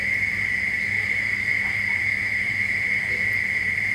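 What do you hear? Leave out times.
A steady high-pitched whine holding one pitch throughout over a low electrical hum, with faint, scattered bites and chewing as food is eaten.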